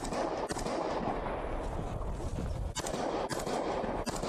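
Kalashnikov-pattern assault rifle firing single shots at close range, about five cracks at uneven intervals, over a loud continuous din.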